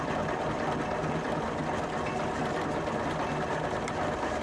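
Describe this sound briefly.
Interior sound of a 1972 Trabant P 601 on the move: its small air-cooled two-stroke twin-cylinder engine running steadily, a fast, busy, sewing-machine-like chatter over a constant low hum.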